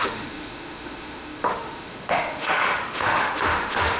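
Kitchen knife dicing carrots on a wooden cutting board. A few scattered knocks come first, then from about halfway a steady run of chopping strokes, roughly two or three a second.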